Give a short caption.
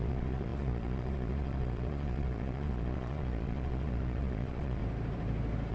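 Cabin noise inside a moving Metronit articulated bus: a steady drivetrain hum with road and rattle noise.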